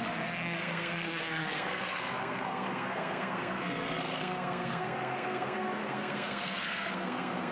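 Several IMSA sports-car racing cars' engines at racing speed passing one after another on the straight, loud and continuous. Their engine notes overlap and slide up and down in pitch as each car goes by.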